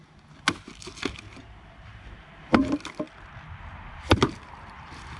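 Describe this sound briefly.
Condor Viking machete chopping into wood: a series of about eight sharp chops at irregular intervals.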